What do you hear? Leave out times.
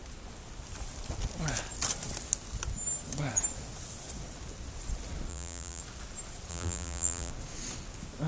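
Trials motorcycles moving slowly over rough forest ground: scattered knocks and rattles.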